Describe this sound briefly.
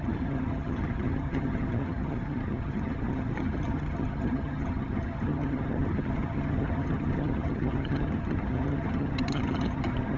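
Wind rumbling on the microphone of a camera mounted on a moving road bike, with steady tyre noise on tarmac and a hum underneath.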